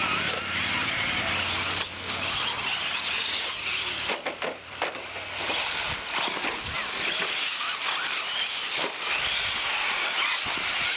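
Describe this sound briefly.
Electric 1/10-scale 4wd short course RC trucks racing on a dirt track, their electric motors whining up and down in pitch as they accelerate and slow.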